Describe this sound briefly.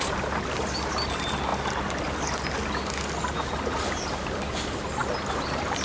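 Steady noise of flowing river water, with small birds chirping briefly now and then.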